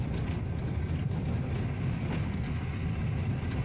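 A vehicle driving on a dirt road: a steady, loud, low engine and road rumble with small knocks and rattles.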